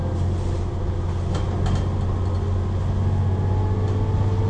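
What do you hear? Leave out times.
Interior sound of a New Flyer C40LF natural-gas city bus under way: a steady engine drone with a slowly rising and falling whine from the drivetrain as it pulls along.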